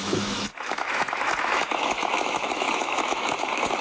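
A crowd of members of Parliament applauding, many hands clapping in a dense, steady patter. There is a brief drop about a second in.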